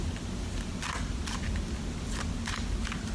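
Tarot cards being handled: light, irregular clicks and taps, about seven of them, over a low steady room hum.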